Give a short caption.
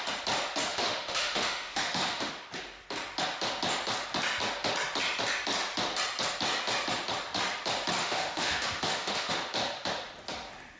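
Rapid stickhandling: a hockey stick blade clacking a green off-ice training puck back and forth on a laminate wood floor.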